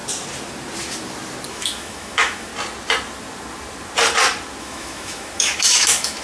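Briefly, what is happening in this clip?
Ratchet wrench clicking as it tightens the pivot bolts of bicycle rim-brake arms onto the frame's brake bosses.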